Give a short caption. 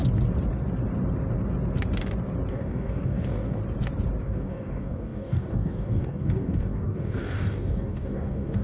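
A car driving at a steady cruising speed, heard from inside the cabin: a continuous low rumble of engine and road noise with a few faint ticks.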